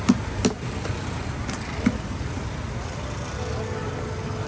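Hands slapping and patting a thin round of paratha dough on an oiled work surface: three sharp slaps in the first second and one more about two seconds in, over a steady street traffic rumble.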